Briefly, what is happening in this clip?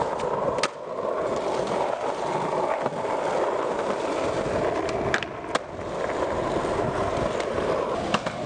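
Skateboard wheels rolling over concrete, broken by several sharp clacks of the board popping and landing.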